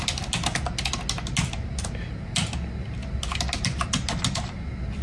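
Typing on a computer keyboard: a quick, irregular run of key clicks, over a steady low hum.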